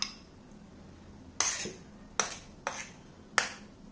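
Four sharp clinks of a steel ladle and utensils against the cooking pan and glass bowl as cooked dal is added to the rasam and stirred in, the first about one and a half seconds in.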